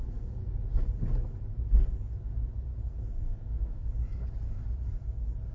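Low, steady rumble of a motorhome driving slowly, heard from inside the cab, with two knocks about a half and one and a half seconds in, the second louder.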